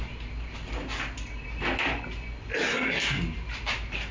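A socket wrench working the 8 mm bolts out of the sheet-metal cover of a Briggs and Stratton overhead-valve small engine. There is a sharp click at the start, then short metallic rattling and scraping bursts, the longest about three seconds in.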